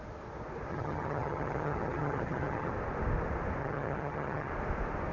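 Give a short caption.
Twin-engine jet airliner at takeoff power, starting its takeoff roll. The jet engine noise grows steadily louder.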